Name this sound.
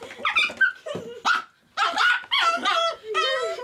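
dog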